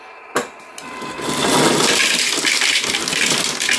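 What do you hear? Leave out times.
LG side-by-side refrigerator's door ice dispenser, set to crushed ice, crushing ice and pouring it into a plastic measuring bowl. A click and a short motor hum come first.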